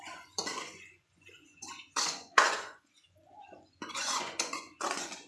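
Steel ladle scraping and knocking against a metal kadai as chopped green tomatoes and dry spices are stirred together, in several separate strokes, the longest about three and a half seconds in.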